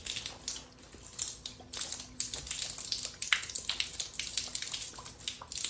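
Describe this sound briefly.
Water and trapped air sputtering and spraying out of a radiant-heating manifold as the tubing loop is primed, irregular spits and splashes as the air is purged from the line.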